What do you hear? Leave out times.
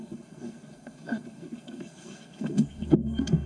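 Metal clinks and knocks of a brake caliper being handled and fitted back over a disc rotor, over a steady low rumble.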